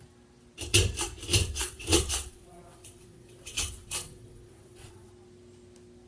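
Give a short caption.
Pull-chain switch on a Hampton Bay Hugger ceiling fan's light kit clicking as the chain is pulled, toggling the light on and off.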